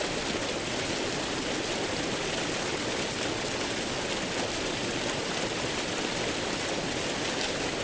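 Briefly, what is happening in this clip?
Niagara Falls' water rushing down in a steady, unbroken roar of white noise, even in level throughout, with no separate splashes or breaks.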